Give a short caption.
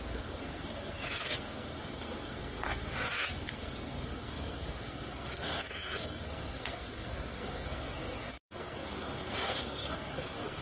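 Steady high drone of insects, with a scatter of brief louder noises.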